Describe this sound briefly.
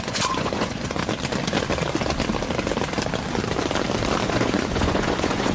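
Heavy rain pouring down, a dense steady patter of drops.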